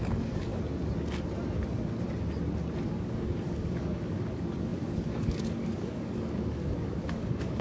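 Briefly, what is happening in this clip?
Jet engines of a U.S. Air Force C-17 Globemaster III, four turbofans, running as the aircraft taxis: a steady low rumble with a hum.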